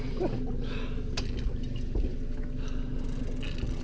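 Boat engine idling: a steady low hum, with a couple of faint knocks in the middle.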